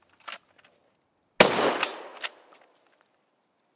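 Pump-action shotgun: a few sharp clacks as the slide is worked to clear a staged stovepipe malfunction, then a single shotgun shot about one and a half seconds in that echoes away over about a second. Two more clacks of the action come during the echo.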